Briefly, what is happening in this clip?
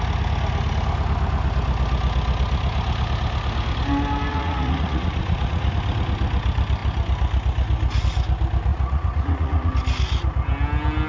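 Tractor diesel engine running steadily under work, its firing pulses even throughout.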